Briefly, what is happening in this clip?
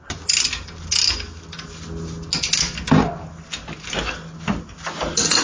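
Ratchet wrench with a 13 mm socket clicking in short bursts as a small bolt on the rear brake caliper of a BMW F90 M5 is backed out.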